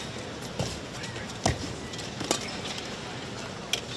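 Badminton rally: the feather shuttlecock is struck back and forth with racquets, giving a string of sharp cracks a second or less apart, with footsteps on the court between them.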